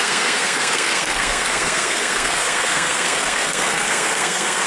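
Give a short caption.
Small snowmelt stream running steadily over rocks right beside the trail.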